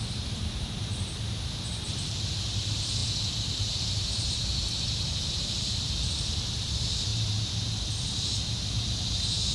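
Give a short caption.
Summer insect chorus.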